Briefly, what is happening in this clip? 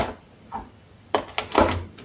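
Steel bits, sockets and tool parts of a 43-piece screwdriver set clicking and clacking into their yellow plastic tray in short irregular bursts.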